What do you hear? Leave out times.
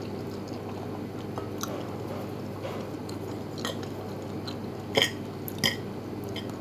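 A person chewing a mouthful of spaghetti, with a fork now and then clicking and scraping against the plate in short sharp ticks.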